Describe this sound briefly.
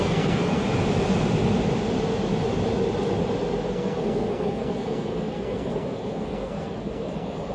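Seoul Subway Line 2 electric train pulling out of the station. A steady hum and rumble.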